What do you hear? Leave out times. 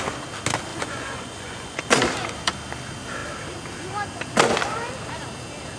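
An axe chopping into a log in an underhand chop.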